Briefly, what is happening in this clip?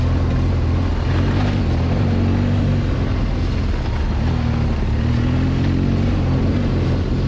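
Motorcycle engine, a BMW R1200GS flat-twin, riding a rough dirt trail, its pitch rising and falling with the throttle, with scattered knocks from the track.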